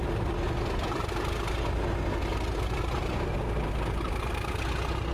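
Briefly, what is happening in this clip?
Class 37 diesel locomotive, its English Electric turbocharged V12 working hard as it pulls away.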